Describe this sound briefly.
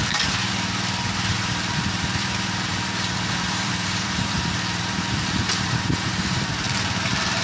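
Ugra walk-behind tractor's engine running steadily as it pulls a fan-type potato digger through the soil, getting gradually louder as it comes closer.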